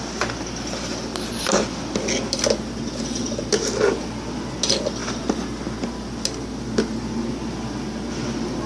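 Irregular short clicks and taps, about ten of them, the loudest a little over a second in, over a steady faint hiss.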